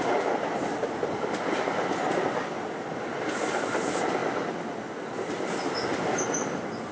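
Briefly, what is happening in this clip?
NJ Transit Multilevel passenger train pulling into the station and rolling past close by, wheels clattering on the rails.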